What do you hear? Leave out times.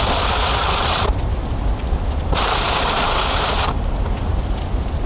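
Cast-iron block plane body rubbed back and forth on sandpaper to take off surface rust.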